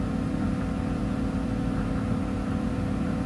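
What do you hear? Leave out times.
Steady room tone: a constant low hum with a few fixed tones over even hiss.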